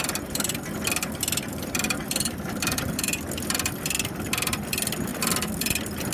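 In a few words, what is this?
manure spreader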